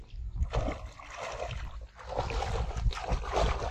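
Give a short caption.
Shallow muddy paddy water splashing and sloshing as a fish is grabbed by hand. A few separate splashes early on.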